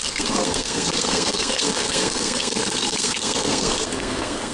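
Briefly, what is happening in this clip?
Pieces of lamb tail fat sizzling and crackling as they render in hot fat in a wide black metal pan, stirred with a wooden spatula.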